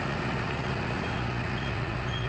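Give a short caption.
Tadano ATF 80-4 mobile crane's diesel engine idling steadily.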